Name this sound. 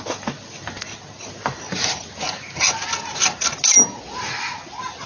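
birds and tools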